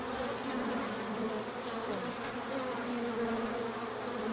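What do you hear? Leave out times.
Many honey bees buzzing in flight close to the microphone: a continuous drone whose pitch wavers slightly as the bees move about.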